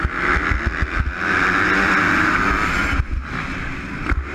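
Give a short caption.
MX2-class motocross bike engine heard from on board, revving up and dropping back again and again as it accelerates and shifts, with wind noise and knocks from the rough track.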